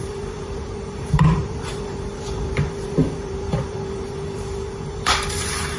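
A glass blender jar set down on a countertop with a sharp knock about one and a half seconds in, followed by a few lighter taps and clinks. About a second of hiss starts suddenly near the end, all over a faint steady hum.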